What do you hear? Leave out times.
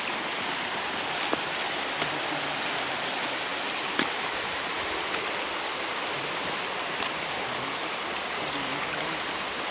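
Steady high-pitched drone of insects over a faint, even hiss of outdoor air.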